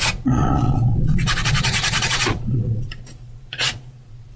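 Emery board rubbing in quick, even strokes on a small plastic model part, filing off excess plastic left from the mould. It comes in two short spells, the second ending in a click about two and a half seconds in, followed by a light tap near the end.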